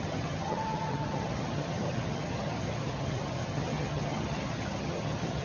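Loud, steady rush of pumped water from an artificial surf wave machine.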